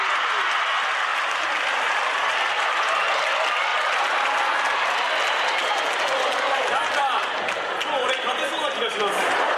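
Audience applauding steadily in a theatre hall, with a few voices mixed in near the end.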